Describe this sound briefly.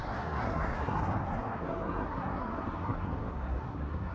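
Street traffic: a vehicle passes close by.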